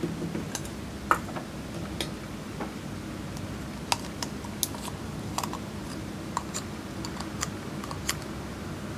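Light, irregular clicks and taps of a thin metal spatula scraping lipstick out of its plastic tube, along with pieces of lipstick set into a glass dish.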